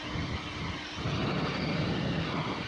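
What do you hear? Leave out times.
Tire being scrubbed with a brush in quick, irregular strokes.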